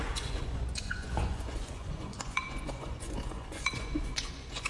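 Close-up mouth sounds of a person chewing food, with several sharp clinks of wooden chopsticks against a ceramic bowl, a few of them ringing briefly.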